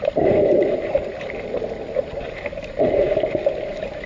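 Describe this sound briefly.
Muffled underwater sound picked up by a camera in a waterproof housing.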